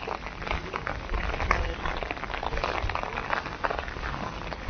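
Light rain pattering on an umbrella overhead: a steady scatter of irregular drop clicks.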